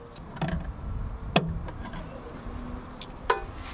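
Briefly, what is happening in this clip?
Irregular metallic clicks and clinks as a shifter rod is fitted to the bottom of a gear shifter and an E-clip is snapped on with pliers.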